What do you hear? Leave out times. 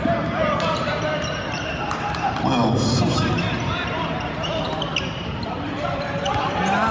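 Basketball dribbling on a hardwood gym court during a game, with the voices of players and spectators echoing in a large gym.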